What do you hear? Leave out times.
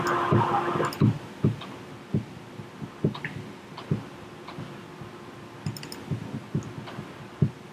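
Irregular clicks of a computer mouse and keyboard in a small room.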